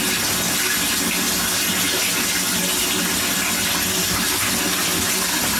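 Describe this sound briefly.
Water running steadily from a bathtub tap, filling the tub.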